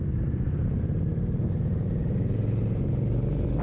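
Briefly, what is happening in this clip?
Indian Scout Sixty V-twin motorcycle engine running on the road, heard with heavy wind noise on the microphone.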